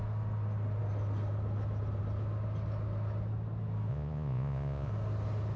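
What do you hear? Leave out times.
Small crawler dozer's diesel engine running steadily as it pushes snow.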